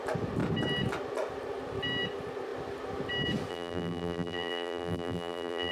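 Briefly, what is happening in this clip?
High-voltage arcing and burning across a cooker switch fed by two series-wired microwave oven transformers.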